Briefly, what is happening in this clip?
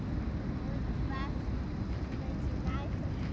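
Steady low outdoor rumble.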